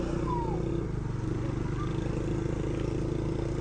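Motorcycle engine running steadily while under way. A short falling chirp sounds about half a second in.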